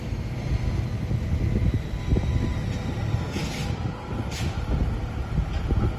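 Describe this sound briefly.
B2-class articulated electric tram pulling away from a stop.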